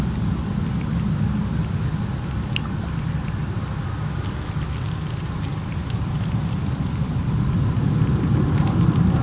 One of the things I have learnt in Shetland is that many crofters and farmers still supplement the diet that Shetland sheep enjoy on land with seaweed from the shoreline. At different points in the year either the seaweed is gathered in for the sheep, or they make their way down to the shore to eat the seaweed and though doing to glean some much-needed minerals for their diet. I have heard several accounts in the Tobar an Dualchais archives which refer to this practice, and Mary Isbister mentioned it to me too, while generously showing me all around the Burland Croft Trail. I was wondering if I might find some sounds which could describe in some way the relationship between seaweed and sheep. While exploring Tommy and Mary Isbister's land, I found that down by the shoreline, the seaweed was making exciting sounds. At each slight swell of the tide, millions of tiny, crackling-type bubbly sounds would rise up in a drift from the swirling wet leaves.